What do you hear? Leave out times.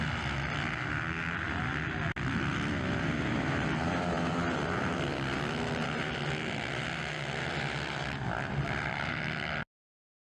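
A pack of motocross bikes racing together, many engines revving at once and blending into one dense sound.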